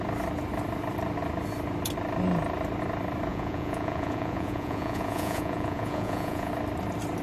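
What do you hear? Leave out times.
Steady hum of a stationary car at idle, heard from inside the cabin.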